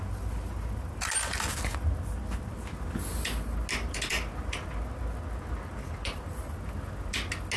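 Scattered light clicks and taps of small hand tools being handled at a workbench, with a louder clatter about one and a half seconds in.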